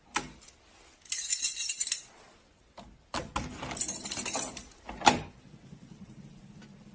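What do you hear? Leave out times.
Large old key turning in the lock of a 250-year-old vault door: metal scraping and rattling as the bolt mechanism works, broken by sharp metallic clicks and clinks, the loudest a few single knocks.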